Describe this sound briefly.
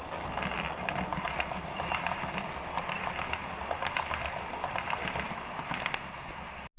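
A model railway train, a diesel locomotive hauling passenger coaches, running past close by.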